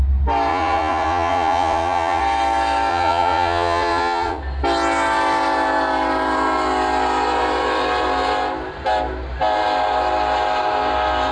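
BNSF diesel locomotive's air horn sounding close by in the grade-crossing pattern: a long blast, a second long blast, a short one, then a long one. A low rumble from the passing locomotives and coal train runs under it.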